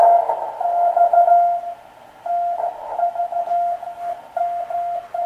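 Morse code (CW) signal received on a Heathkit SB-301 ham receiver: a steady beep keyed on and off in dots and dashes over soft band hiss, with a short break in the keying about one and a half seconds in. The beep's low pitch comes from the receiver's narrow 400 Hz CW crystal filter.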